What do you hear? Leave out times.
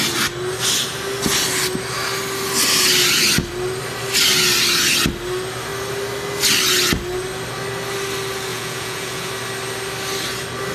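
Vacuum cleaner running with a steady motor whine as its crevice nozzle is worked over a cloth car seat.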